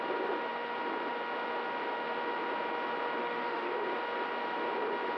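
Steady whine of a flying wing's DYS Fire 2206 2300KV brushless motor spinning a Gemfan 6x4 propeller, mixed with a hiss of wind rush, heard through the camera mounted on the plane in flight.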